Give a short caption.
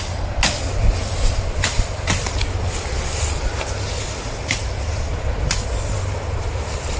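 Hand sickle slicing through clumps of grass stalks: a run of short, crisp cuts at irregular intervals, about nine clear ones with a few fainter ones between.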